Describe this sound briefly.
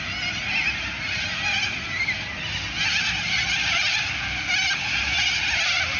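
A large roosting flock of little corellas calling all at once: a dense, unbroken chatter of many overlapping harsh calls.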